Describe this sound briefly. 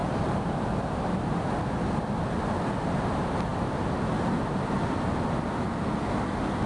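Heavy wind rush over an open-cockpit Ariel Atom at high speed, with the engine heard underneath as a faint whine that rises slowly.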